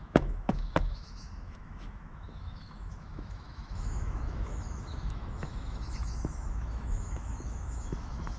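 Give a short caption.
Small songbirds chirping and calling throughout, many short notes overlapping.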